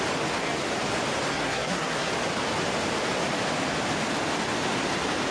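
Magog River white water pouring over a dam and churning through the gorge, a loud, steady rushing roar.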